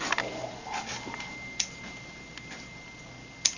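Scissors snipping a budgerigar's flight feathers in a wing clip: about four quiet, sharp snips, spaced irregularly. A faint steady high tone runs underneath.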